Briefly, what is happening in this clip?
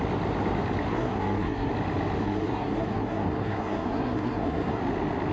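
Engines of loaded steel cargo barges running steadily as the boats pass along the canal.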